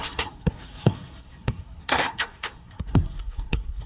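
A football being kicked and touched: a string of sharp, irregular thuds, roughly one every half second.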